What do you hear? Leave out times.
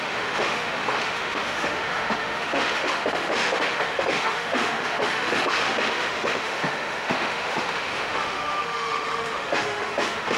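Passenger coaches of a steam excursion train rolling slowly past, their wheels clicking over the rail joints, often in quick pairs as each truck crosses, over a steady rolling rumble. A thin wheel squeal comes and goes.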